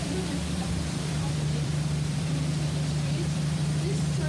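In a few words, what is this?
machine hum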